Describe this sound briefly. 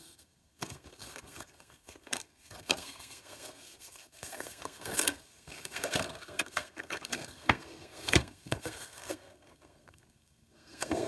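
A cardboard box being opened and handled by hand: irregular scraping, sliding and knocking of cardboard flaps and the inner insert.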